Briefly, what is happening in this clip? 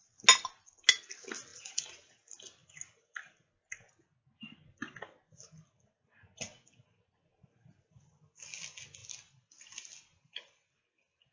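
A person chewing food close to the microphone, with irregular wet smacks and clicks.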